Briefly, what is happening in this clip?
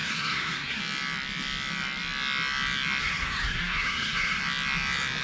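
Cheap cordless dog hair trimmer running with a steady electric buzz as it is worked over chest hair.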